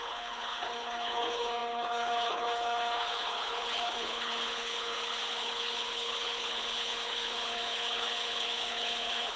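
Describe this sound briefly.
RC jet boat's small electric water-jet drive running with a steady whine over rushing water.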